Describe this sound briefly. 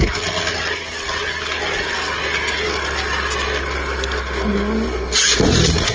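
Beyblade spinning tops in a plastic stadium.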